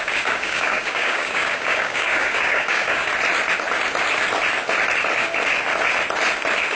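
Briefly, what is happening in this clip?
Audience applauding: a steady, dense patter of many hands clapping.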